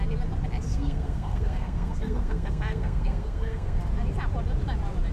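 Several voices talking over one another in a crowd, over a steady low rumble.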